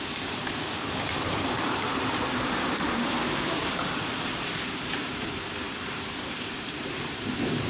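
Beef and a tamarind and palm-sugar sauce sizzling steadily in a wok over a gas flame, a little louder for a few seconds near the start.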